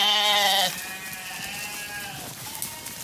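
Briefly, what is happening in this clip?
A flock of sheep bleating over and over, calls following and overlapping one another with a wavering pitch.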